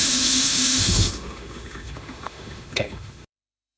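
Kitchen tap running into a sink, shut off about a second in. Then a single light knock, and the sound cuts out.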